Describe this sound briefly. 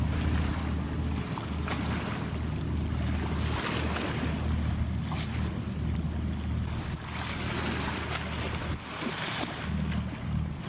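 High-speed passenger ferry passing close offshore.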